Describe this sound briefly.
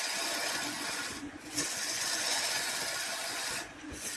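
Burt wood lathe spinning a large wooden cylinder while a hand-held turning tool cuts its surface: a steady scraping hiss over the lathe's running tone.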